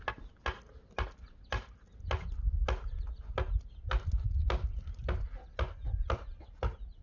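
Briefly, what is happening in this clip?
A steel hand tool striking a hollow concrete block, shaping it.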